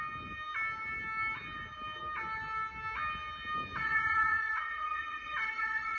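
Ambulance's two-tone siren, alternating between a high and a low note, each held just under a second. It sounds over low road rumble and cuts off abruptly at the end.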